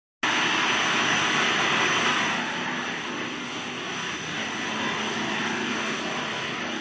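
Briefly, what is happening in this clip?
Plastic baler twine production line running, its bobbin winders spinning.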